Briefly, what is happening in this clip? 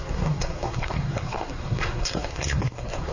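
Close-miked eating: a person biting and chewing food, with many irregular sharp crunches and mouth clicks.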